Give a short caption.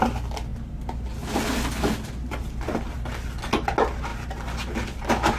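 Foil Bowman Chrome card-pack wrappers crinkling and tearing as packs are opened by hand, with scattered irregular crackles and handling clicks.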